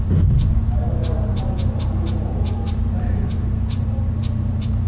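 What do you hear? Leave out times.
Sparse, irregular light clicks of computer keys and mouse buttons over a steady low electrical hum.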